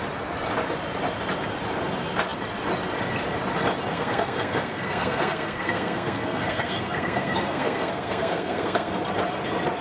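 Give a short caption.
Tram running on its rails: a steady rumble with irregular clattering clicks from the wheels and a faint steady whine.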